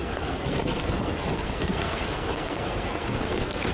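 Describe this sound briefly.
Mountain bike descending a dirt forest singletrack: tyres rolling over dirt and dry leaves, with frequent knocks and rattles from the bike over bumps, and wind rumbling on the microphone.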